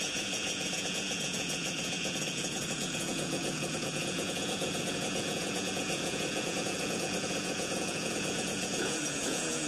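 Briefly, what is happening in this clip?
Tohatsu 9.9 hp two-stroke outboard powerhead with tuned expansion-chamber exhaust pipes, running loud on its test start.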